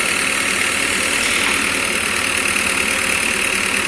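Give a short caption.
Backhoe loader's diesel engine running steadily as the backhoe digs in sandy soil, with a few light knocks from the arm and bucket.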